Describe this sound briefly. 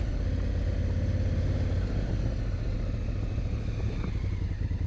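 Adventure motorcycle engine running at low speed on a sandy dirt track, its note swelling and easing with the throttle, with clatter from the rough surface.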